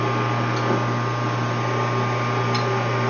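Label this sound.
wood lathe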